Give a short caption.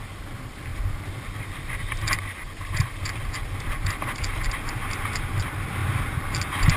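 Mountain bike ridden fast down a dirt trail: wind rushing over the microphone and tyres rumbling on the dirt, with many small rattles and clicks from the bike over bumps.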